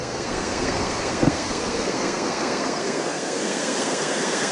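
Fast whitewater of a mountain creek in high runoff, rushing steadily over rocks: the water is "ripping". A single short knock sounds about a second in.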